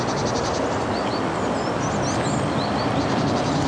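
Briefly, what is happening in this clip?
Small songbirds calling faintly with short high chirps and a quick rapid trill, over a steady rushing background noise.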